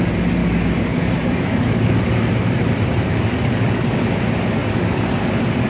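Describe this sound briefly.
A steady low mechanical drone: an even roar with a hum of several low tones underneath, holding unchanged throughout.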